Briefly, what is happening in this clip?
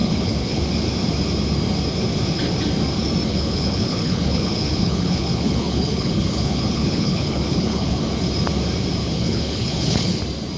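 Korean-built (Hyundai Rotem) K-Train metro car running between stations, heard from inside by the door.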